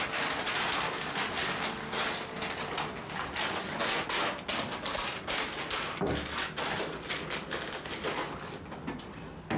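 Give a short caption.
Sheets of paper rustling and being shuffled.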